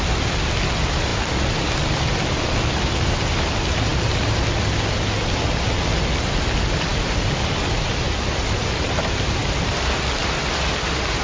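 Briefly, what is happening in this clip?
Steady rain, an even hiss.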